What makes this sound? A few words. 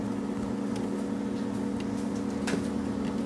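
hand handling connectors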